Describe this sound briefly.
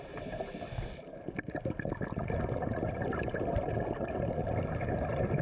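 Underwater noise picked up by a GoPro in its waterproof housing: a steady low rushing of water against the housing.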